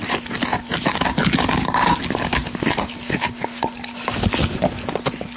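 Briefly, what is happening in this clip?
Australian cattle dog (blue heeler) gnawing on a large bone: an irregular stream of crunches, cracks and scrapes from teeth working the bone.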